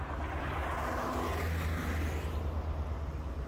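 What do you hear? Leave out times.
Diesel locomotive approaching with a low engine rumble.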